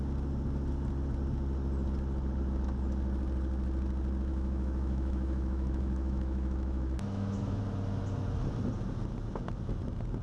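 2006 Dodge Viper SRT-10's 8.3-litre V10 running at a steady cruise, heard from outside the car close to the body. About seven seconds in, a sharp click comes and the engine note changes abruptly; after that the sound is rougher, with small knocks from the road.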